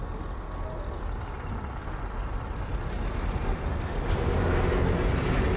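A low, engine-like rumble of heavy machinery that grows louder and noisier over the last second or two.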